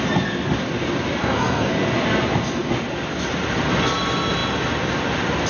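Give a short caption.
Passenger train coaches running past close alongside the platform: a steady rolling rumble with wheel squeal and repeated clicks of wheels over rail joints.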